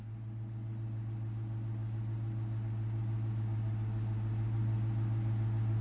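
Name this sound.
car engine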